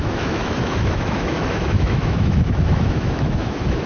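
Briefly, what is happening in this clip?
Sea waves washing and foaming over a rocky shore, with wind buffeting the microphone as a heavy low rumble.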